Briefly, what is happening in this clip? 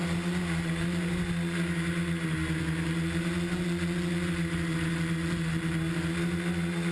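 A tricopter's three electric motors and propellers buzz steadily, heard from the camera on the craft, the pitch wavering slightly as the throttle changes.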